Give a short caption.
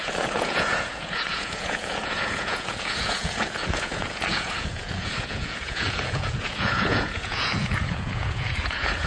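Mountain bike descending a rough, rock-strewn trail: tyres crunching over loose stone and the bike rattling with a constant stream of knocks, over a low rumble of wind on the microphone.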